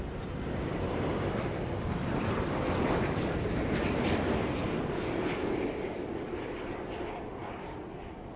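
Jet airliner passing low overhead. The engine noise swells to a peak about three and a half seconds in, then fades as it moves away, its pitch dropping as it goes by.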